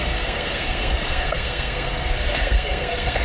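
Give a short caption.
Underwater ambience of a swimming pool picked up by a submerged camera: a steady low rumble and hiss of water.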